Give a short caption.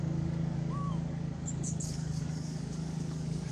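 Steady low hum of an engine running at idle, with faint high hissing now and then.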